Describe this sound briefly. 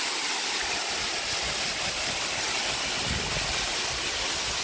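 Waterfall pouring down a rock cliff: a steady, even rush of falling water, with occasional low thumps on the microphone.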